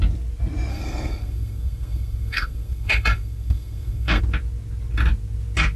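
A scattered handful of faint, sharp metallic clicks from steel revolver parts being handled: the Ruger Redhawk's new mainspring and strut being compressed and fitted back into the grip frame.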